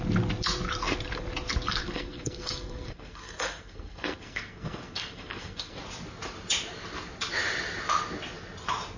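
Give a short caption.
A person chewing crunchy cereal loudly with the mouth open: irregular crunches and wet smacking.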